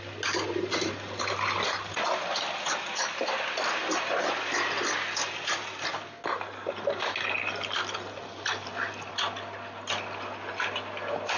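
Mamod SL1 live-steam tank locomotive running under steam on its track: a rapid string of chuffs and clicks over a sputtering steam hiss. There is one sharper knock about six and a half seconds in.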